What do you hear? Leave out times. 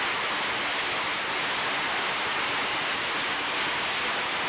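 A 100,000-shot string of Chinese firecrackers going off without a break, the bangs so rapid and close together that they run into one loud, steady crackle.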